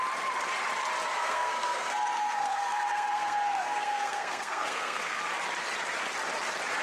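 Large audience applauding steadily, with long drawn-out cheering calls rising above the clapping.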